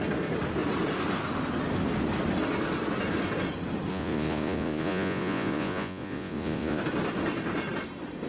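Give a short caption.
Freight cars rolling past, their wheels clacking over rail joints with a continuous rumble.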